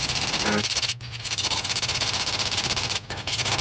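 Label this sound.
sandpaper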